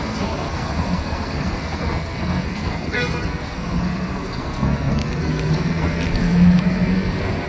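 City public bus under way, heard from inside: steady engine hum and road rumble, with a brief high-pitched tone about two and a half seconds in and a few light clicks and rattles later on.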